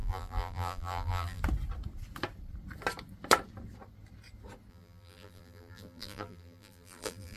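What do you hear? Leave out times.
Knife cutting raw meat on a metal tray.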